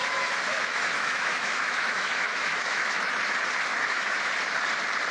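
An audience applauding, steady clapping from a roomful of people.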